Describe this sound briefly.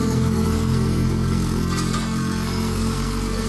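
Hydraulic aluminium scrap baler's pump running with a steady hum, labouring with a heavy low rumble as its ejector cylinder pushes the compressed bale out of the chamber.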